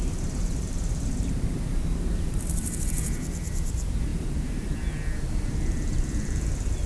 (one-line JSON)
{"title": "Alprech creek", "date": "2009-07-18 15:00:00", "description": "Summer afternoon on a promontory next to the seashore, with crickets, birds, a large plane up high and a toy plane near.", "latitude": "50.69", "longitude": "1.56", "altitude": "17", "timezone": "Europe/Paris"}